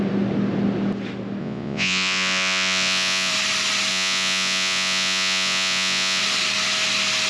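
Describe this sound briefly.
A cloth rubbing by hand over a round wooden board, soft and scratchy, with scattered small clicks.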